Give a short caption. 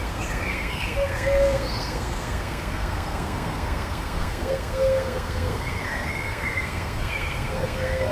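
Outdoor birdsong: scattered short chirps from small birds.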